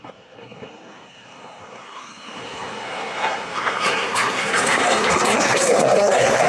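F-35C's Pratt & Whitney F135 jet engine during an arrested landing on the carrier deck. A thin high whine at first grows into a loud roar from about two seconds in, loudest near the end, then cuts off abruptly.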